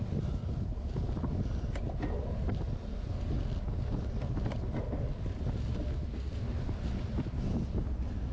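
Steady wind buffeting the microphone of a moving mountain-bike rider's camera, a heavy low rumble, with scattered light clicks and rattles.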